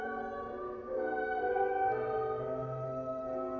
A student practices a vocal piece inside the Muhlenberg College Egner Memorial Chapel.
PA, USA